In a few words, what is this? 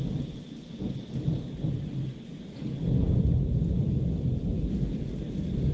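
thunder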